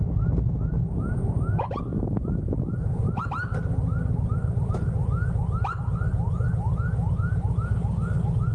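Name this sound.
siren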